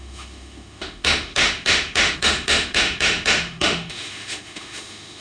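A claw hammer striking a small glued plywood workpiece, about ten quick, even blows at roughly three to four a second, each with a short ring.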